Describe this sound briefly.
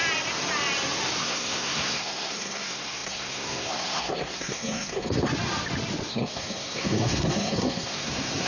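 Machinery noise of a can-filling and conveyor line for sweet corn: a steady loud hiss and rumble.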